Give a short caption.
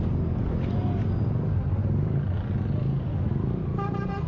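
Busy street ambience: many people chattering over the steady rumble of motorcycles and traffic.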